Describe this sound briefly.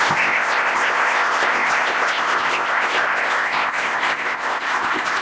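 A low rumble fades out.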